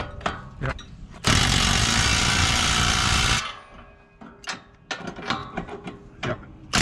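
Ryobi cordless impact driver running bolts into the steel frame of a basketball hoop's backboard in two bursts of about two seconds each, the first about a second in and the second near the end, with clicks and knocks of handling the tool and frame in between.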